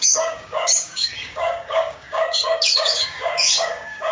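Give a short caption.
A flock of lovebirds chattering with rapid, shrill chirps and calls, many birds at once.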